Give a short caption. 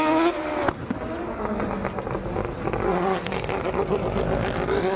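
Mazda 787B race car's four-rotor R26B rotary engine accelerating hard, its pitch climbing steeply.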